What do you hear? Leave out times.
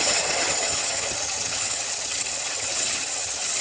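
Electric arc welding on steel: a steady crackling sizzle from the arc as a bracket is welded onto the excavator's dipper arm.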